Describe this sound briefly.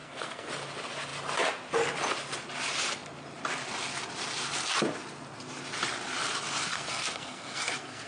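Hands working on the parts of a Bendix hydroboost on a workbench: irregular light clicks, taps and rustling, with a few sharper clicks spread through.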